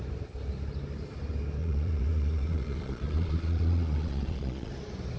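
Cars passing one after another at slow speed, their low engine and tyre rumble swelling as a dark Dodge Charger goes by close, then easing as a minivan follows.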